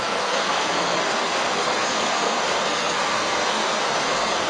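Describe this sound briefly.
A small waterfall pouring into a rock pool on a creek: a steady, even rush of falling water.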